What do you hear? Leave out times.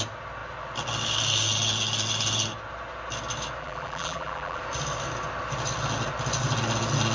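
Wood lathe running while a hand-held flat scraper cuts the spinning wooden blank.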